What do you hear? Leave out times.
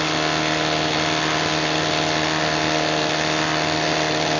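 Milwaukee M18 impact driver, modded with a half-inch anvil, hammering continuously as it drives a long lag screw into a log through a socket. The impacting rattle holds an even level and pitch throughout.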